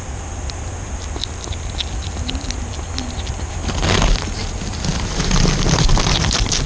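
European hedgehog moving right up against the camera at its feeding dish: faint ticks, a loud knock about four seconds in, then a quick run of clicks and rustling.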